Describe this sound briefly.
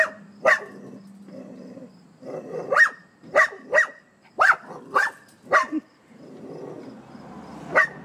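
Small dog barking at a hedgehog curled into a ball, in quick clusters of two to four sharp barks with short pauses between.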